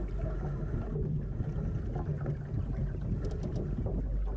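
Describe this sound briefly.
Wind buffeting the microphone over water rushing and splashing along a Laser sailing dinghy's hull.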